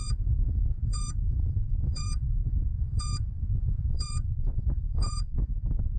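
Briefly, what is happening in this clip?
Wind buffeting the microphone.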